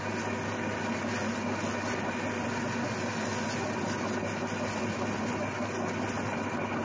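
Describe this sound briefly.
Belt-driven electric meat grinder running steadily, its auger crushing crunchy snacks fed into the hopper.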